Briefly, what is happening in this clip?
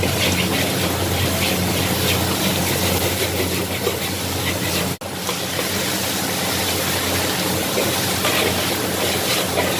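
Kwetiau stir-frying in a wok over a gas wok burner: the steady rush of the burner under sizzling, with a metal spatula scraping and clinking against the wok.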